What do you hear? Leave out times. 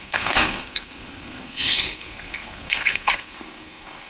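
Hands and roach moving in a water-filled keepnet: a scattering of short splashes, drips and wet squelches.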